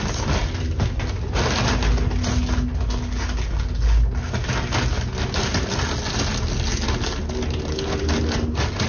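Clear plastic vacuum storage bag crinkling as its press-seal zipper closure is pinched shut along the edge, with many small, quick clicks.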